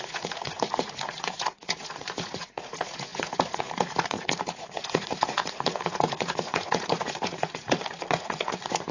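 Spoon stirring a thick, wet spice-and-yogurt marinade paste in a plastic bowl: a fast, continuous run of scraping clicks against the bowl, broken by two short pauses about one and a half and two and a half seconds in.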